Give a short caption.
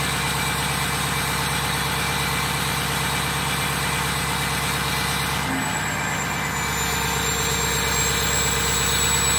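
Ford 6.0 Powerstroke V8 turbo-diesel idling steadily at the tailpipe during its cold-start warm-up, after sitting unplugged for days in freezing weather.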